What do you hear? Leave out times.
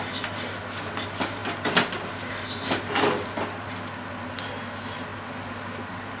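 Fried rice being stir-fried in a non-stick frying pan: a spatula scraping and knocking against the pan in irregular strokes over a steady sizzle.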